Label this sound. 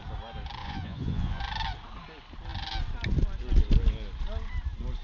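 crane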